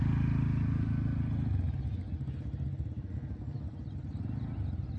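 Motor scooter's small engine running as she rides it off over a rough dirt path. Its sound drops noticeably after about two seconds and keeps fading as it moves away.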